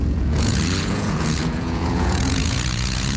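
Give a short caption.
Demolition derby car's engine running through short open upright exhaust stacks, heard close from right over the engine bay, loud and rumbling, revving up and down several times as the car manoeuvres.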